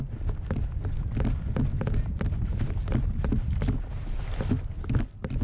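Running footsteps through dry grass and brush, about three strides a second, with rustling and a steady low rumble on the head-worn camera's microphone.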